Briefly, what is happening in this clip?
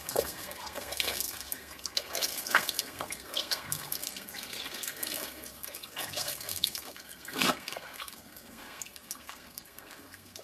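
Hands working soaked cardboard and cement-sack paper pulp into a metal briquette press mould: irregular wet squishing and small splashes, with water dripping from the pulp.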